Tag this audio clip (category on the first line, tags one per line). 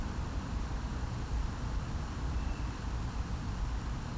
Soundscapes > Nature
field-recording
nature